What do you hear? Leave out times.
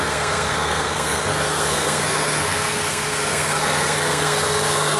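Steady low drone of diesel engines and heavy machinery in a container terminal.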